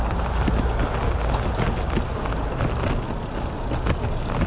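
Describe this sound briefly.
Rumble and wind buffeting picked up by a camera mounted on a moving bicycle, with frequent sharp knocks and rattles as the bike goes over bumps.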